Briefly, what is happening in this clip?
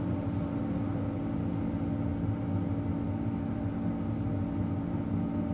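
Steady low mechanical hum with a constant droning tone over a low rumble: indoor room noise.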